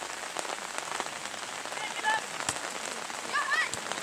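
Rain pattering steadily, with many small drop hits. High voices call out briefly twice, about two seconds in and again a second and a half later.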